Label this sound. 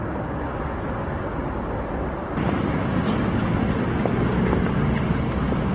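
insects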